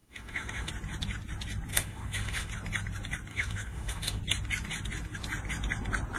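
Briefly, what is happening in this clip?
Small pet rodent nibbling a piece of carrot.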